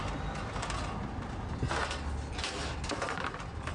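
Metal sheet pans and wire cooling racks clattering and scraping as they are laid out on a table, with a cluster of sharp metallic knocks around two to three and a half seconds in.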